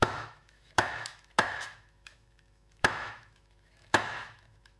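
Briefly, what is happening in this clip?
A wooden mallet beating the head of a splitting axe down into a dry cherry log to split it.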